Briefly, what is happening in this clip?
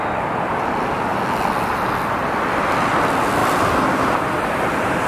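Steady road-traffic noise: a dense, even rush that grows slightly louder.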